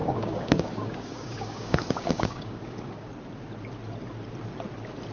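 Water bubbling and pouring, as heard underwater, with a sharp click about half a second in and a quick cluster of clicks around one and a half seconds in.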